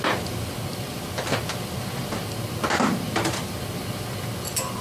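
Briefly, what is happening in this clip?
Hand tools and screws clinking and tapping against the steel spokes and hub of a spoked wheel as screws are worked by hand: a scatter of sharp metallic clicks.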